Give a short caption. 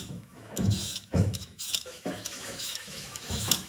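Quick, repeated scraping and cutting strokes at an irregular pace.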